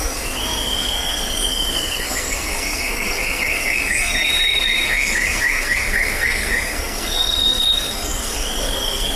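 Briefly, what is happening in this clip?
Birds calling.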